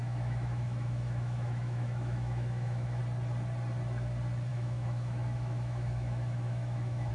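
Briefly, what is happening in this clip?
Hot air rework gun blowing steadily onto a laptop logic board's display connector to melt its solder for removal: a constant hum with airflow hiss, unchanging throughout.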